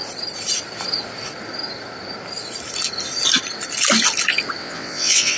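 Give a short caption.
Insects calling in one steady, high continuous tone, with scattered close rustles and crunches of handling.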